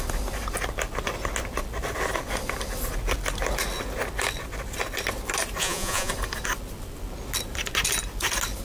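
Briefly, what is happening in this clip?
Clicks, taps and light scraping of hard plastic and metal parts handled and fitted together: a DJI Osmo gimbal handle and its Z-axis adapter being put back together, in irregular short knocks.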